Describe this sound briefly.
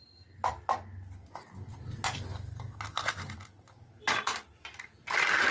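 Hollow plastic toy fruit and vegetable pieces clicking and clacking against each other as they are picked up and handled.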